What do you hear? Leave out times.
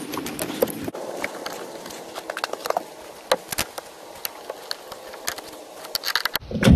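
Scattered light clicks and rattles of hands working radiator hose and cooler-line fittings in a truck's engine bay.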